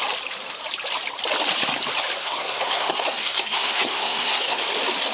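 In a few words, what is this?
water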